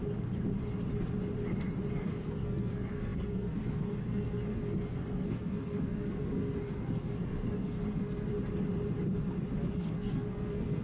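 Steady rumble and rolling noise of an Amtrak Cascades passenger car in motion, heard from inside the coach, with a steady hum. There is a single sharp knock about nine and a half seconds in.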